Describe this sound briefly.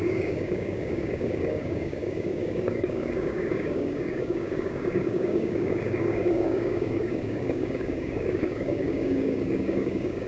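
H0 model locomotive running along the track, heard from on board: a steady hum and rattle of its motor, gears and wheels on the rails, with scattered clicks.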